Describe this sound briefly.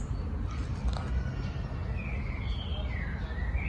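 Steady low rumble of outdoor background noise.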